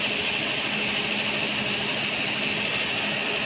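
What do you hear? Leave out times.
Cummins 6BT inline-six diesel running steadily at a constant speed, heard close up at its alternator and belt drive. The engine is running on a newly fitted belt, with the automatic belt tensioner removed and replaced by a fixed bracket.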